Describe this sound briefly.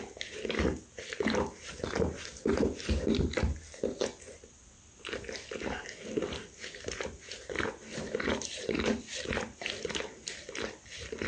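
An English cream golden retriever licking and grooming its paw.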